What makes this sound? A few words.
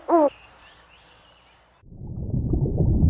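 owl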